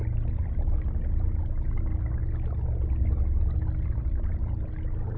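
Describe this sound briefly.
Aquarium filter running: a steady trickle of water over a constant low hum.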